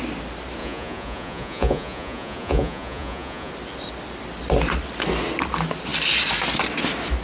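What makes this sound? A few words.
paper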